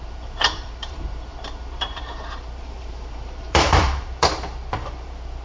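Metal transfer case parts and hand tools clinking and knocking as the case is taken apart: scattered light clicks with a brief ring, then two louder sharp knocks about three and a half and four seconds in.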